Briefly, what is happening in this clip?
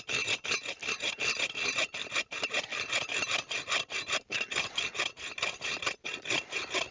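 Hand saw cutting wood in rapid back-and-forth strokes, with a few short pauses between runs.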